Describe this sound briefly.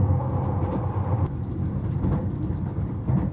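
Running noise inside the passenger car of the Panda Kuroshio, a JR electric limited express train under way.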